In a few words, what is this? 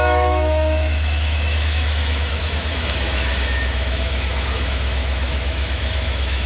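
train horn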